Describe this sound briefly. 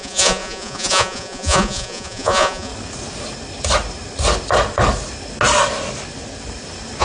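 Kitchen knife slicing through a Korean green onion onto a wooden cutting board: about a dozen sharp knocks.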